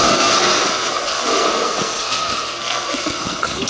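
Pool water splashing and churning around a large dog that has just leapt in and is swimming. Loudest at the start, dying down over the few seconds.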